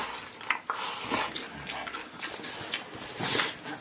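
A man eating noisily from a bowl of rice and pork with chopsticks: several short, loud mouth noises as food is shoveled in, with chewing between them; the loudest comes about three seconds in.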